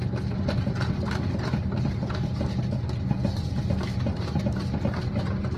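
Wire whisk clicking and scraping against a stainless steel mixing bowl while stirring thick melted chocolate, over a steady low hum.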